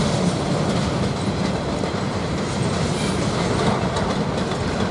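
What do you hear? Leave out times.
Freight train cars rolling past at steady speed: a continuous low rumble of steel wheels on the rails.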